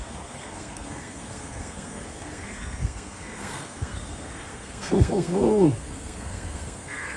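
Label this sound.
crow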